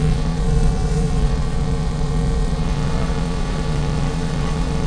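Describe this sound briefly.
Steady low electrical mains hum with a stack of unchanging overtones.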